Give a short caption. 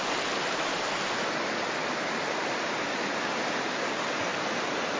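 Mountain trout stream rushing over rocks: a steady sound of flowing water.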